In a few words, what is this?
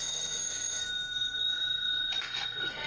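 telephone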